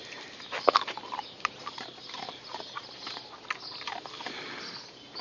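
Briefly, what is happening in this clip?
Scattered clicks and short scuffing sounds from a small dog moving on paving tiles and nosing at a hand holding a treat.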